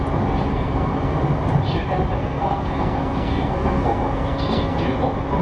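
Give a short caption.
Running noise heard inside an E233-series electric commuter train travelling at speed: a steady rumble of wheels on rail with a steady electric hum underneath.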